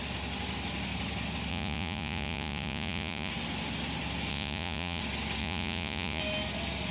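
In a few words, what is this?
bus engine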